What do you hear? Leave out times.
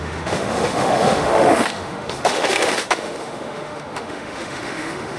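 Skateboard wheels rolling on concrete and paving slabs, a steady rumble broken again and again by sharp cracks as boards are popped, land and clatter. The sound comes from a string of short clips that cut abruptly from one to the next.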